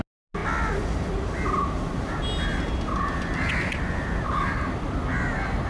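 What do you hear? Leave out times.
Crows cawing repeatedly, a string of short harsh calls, over a steady background hiss.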